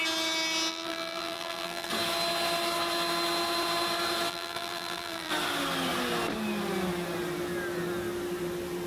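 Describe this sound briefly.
Router mounted in a router table running at a steady whine while a bearing-guided bit shapes the edges of a wooden frame.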